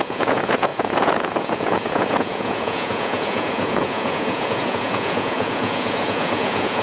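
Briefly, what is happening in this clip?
Indian Railways passenger train running along the track, heard from an open coach doorway: a steady rushing rumble of wheels and air.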